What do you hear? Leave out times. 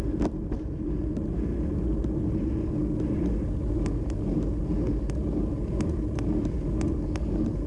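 Steady rumble of road vibration and wind buffeting a camera mounted on a road bicycle, with scattered light clicks and rattles from the bike.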